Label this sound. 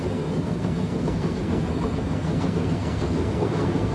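train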